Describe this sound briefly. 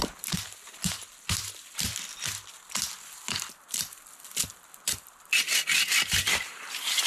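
Dry dead branches and twigs cracking, snapping and rustling as they are broken and handled, in many quick snaps throughout.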